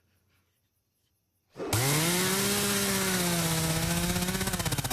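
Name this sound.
chainsaw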